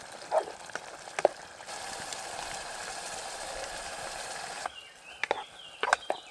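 Canned beans poured into a hot pan of browned sausages, setting off a steady sizzling hiss for about three seconds. A wooden spoon then knocks and scrapes against the pan as the beans are stirred in.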